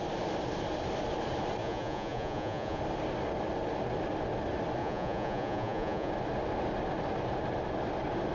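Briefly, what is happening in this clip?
Running noise of an Itochu-Kinki Sharyo-Kawasaki SP1900 EMU (IGBT-VVVF) motor car travelling at speed: a steady, loud rumble of wheels on rail with a faint steady hum, heard from inside the car.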